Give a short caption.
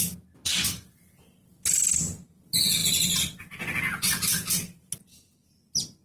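Cucak cungkok (leafbird) singing in loud bursts of rapid, repeated high downward-sweeping notes.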